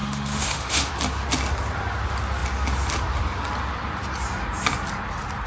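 Large kitchen knife sawing through a toasted grilled-cheese sandwich on a wooden cutting board: scratchy crunching of the crust with several sharp crackles, cutting off suddenly near the end.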